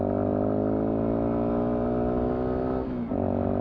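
Sinnis Terrain 125's single-cylinder 125cc four-stroke engine running under way through its aftermarket Toro exhaust can, which makes quite a bit of noise out the rear. The engine note climbs slowly, breaks briefly about three seconds in at a gear change, then holds steady.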